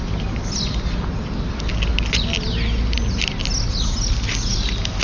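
Birds chirping in short, falling calls, repeated several times, over the crisp crunching clicks of a cat chewing dry kibble close by.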